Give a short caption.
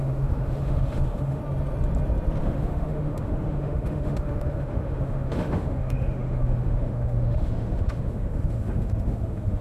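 APtrikes125 mini jeep's small petrol engine running steadily as it drives along, over a continuous low rumble from the road and the open body.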